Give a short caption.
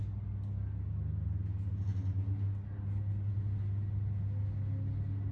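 Hong Kong East Rail line MLR electric train heard from inside the carriage while running: a steady low rumble with a motor whine that rises in pitch as the train picks up speed.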